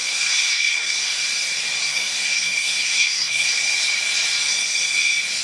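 Several Pilatus PC-7 turboprop trainers taxiing, their Pratt & Whitney Canada PT6A turboprop engines giving a steady, high-pitched turbine whine over the propeller noise.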